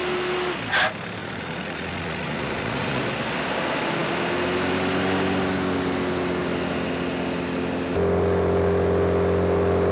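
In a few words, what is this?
wood chipper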